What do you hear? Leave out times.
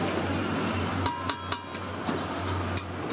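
Steel spatula scraping and chopping scrambled egg on a large iron tawa.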